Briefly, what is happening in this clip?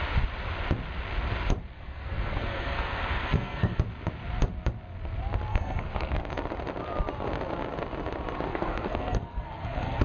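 Aerial fireworks shells bursting in quick succession: more than a dozen sharp bangs at uneven intervals over a continuous low rumble and hiss.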